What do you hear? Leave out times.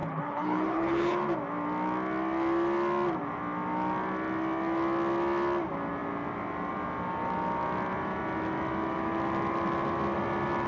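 Audi R8 V10 Plus's 5.2-litre V10 heard from inside the cabin, its pitch rising and falling through the gears.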